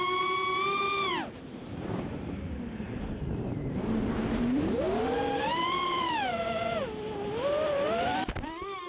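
FPV quadcopter's brushless motors and propellers whining, the pitch rising and falling with the throttle. The whine drops away about a second in, leaving a rush of air, then climbs again and wavers through quick throttle changes, with a brief sharp click near the end.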